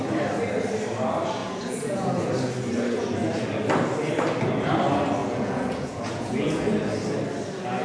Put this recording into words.
Vor einem Konzert. Tascam DA-P1 7 TLM 103